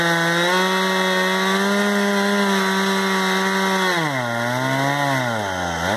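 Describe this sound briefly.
Two-stroke chainsaw on a chainsaw mill, running hard as it rips a slab lengthwise from a log.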